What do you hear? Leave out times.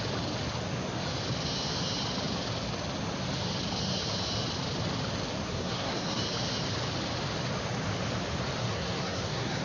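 Steady rush of a jungle river's rapids and a small waterfall over rocks.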